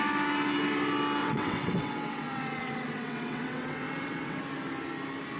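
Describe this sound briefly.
Quadcopter's four Peak 2212 brushless motors and propellers running in a low hover under position hold: several whining tones drift up and down in pitch as the flight controller keeps correcting.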